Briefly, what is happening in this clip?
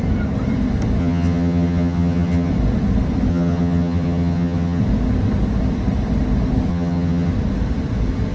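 Cabin noise inside a Southwest Boeing 737 taxiing: the jet engines' steady low drone over a low rumble, holding an even level with no spool-up.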